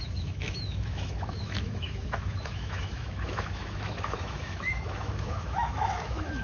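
Birds in a village: short high chirps from small birds and a few clucks from chickens, over a low steady rumble, with scattered short clicks.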